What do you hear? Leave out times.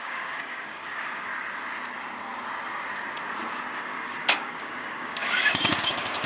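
Motorcycle engine running.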